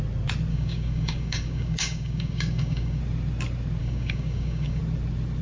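Light clicks and taps of small plastic blister-pack skincare samples being handled, peeled open and set down on a granite countertop, the sharpest about two seconds in, over a low steady hum.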